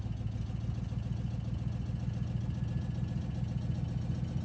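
A 1979 Jeep's engine idling steadily, heard close at the tailpipe as an even, rapid exhaust pulse.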